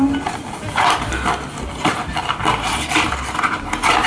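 Small cardboard gift box being opened and its contents handled: scattered light clicks and taps at irregular intervals.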